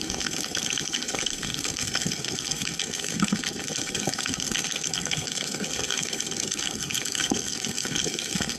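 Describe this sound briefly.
Underwater reef ambience picked up by a camera in its housing.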